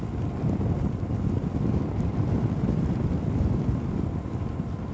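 Wind buffeting the microphone of a motorcyclist riding at speed: a steady, low, fluttering rush.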